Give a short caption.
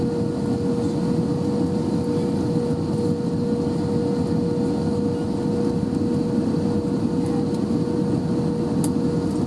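Airbus A320 cabin noise at a window seat over the wing during landing: a steady rumble of engines and airflow with a steady engine whine.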